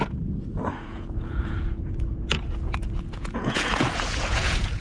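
A few sharp clicks and knocks of handling at the boat's side, then about four seconds in a splash lasting around a second as a released stingray hits the water and thrashes at the surface.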